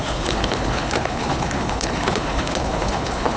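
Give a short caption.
Rain falling steadily on a wooden play tunnel and the wood chips around it: an even hiss with many sharp, separate drop clicks close by.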